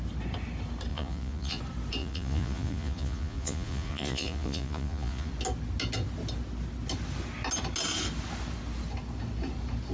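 Small metal tools clicking and tapping against a cylinder head's threaded valve-opening rig as it is adjusted by hand: irregular sharp clicks, with a short louder rattle about seven and a half seconds in, over a steady low hum.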